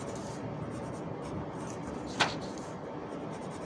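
Pencil sketching on paper: faint, steady scratching of the graphite as strokes are drawn, with one sharper stroke about two and a half seconds in.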